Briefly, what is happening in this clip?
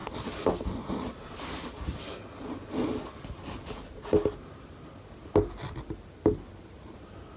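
Five sharp clicks and knocks at uneven intervals, with soft rustling between the first few: handling noise.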